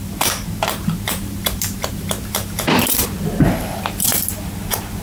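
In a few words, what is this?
scissors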